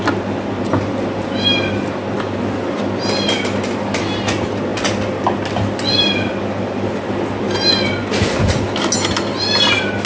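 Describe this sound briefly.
A cat meowing repeatedly.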